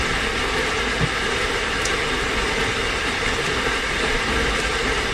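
Steady hiss of a pan of minced meat in tomato sauce simmering over a gas burner, with a wooden spoon stirring it and a few faint ticks.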